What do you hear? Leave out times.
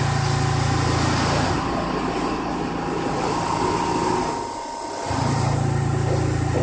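Richpeace multi-head computerized template sewing machine running, its sewing heads stitching and its template frames driven along the tables.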